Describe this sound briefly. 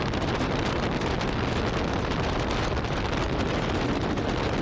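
Steady wind rush buffeting the microphone of a Yamaha Ténéré 700 motorcycle cruising at road speed, with the bike's engine and tyre noise running underneath.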